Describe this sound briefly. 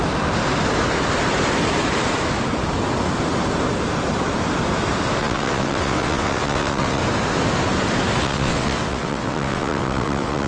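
Steady rushing noise of surf and wind, with wind buffeting the microphone.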